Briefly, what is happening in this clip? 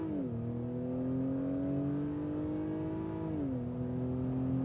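2021 Acura TLX A-Spec's 2.0-litre turbocharged inline-four accelerating hard from a standstill, heard from inside the cabin.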